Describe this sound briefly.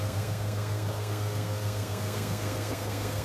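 Motorboat engine running steadily under way, a constant low drone over the rush of water.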